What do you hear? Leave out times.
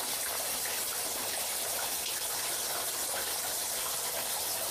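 Floating 'magic tap' water feature running: a steady stream of water falls from the suspended tap into a stone pot and spills into the basin below, making a continuous, quiet splashing.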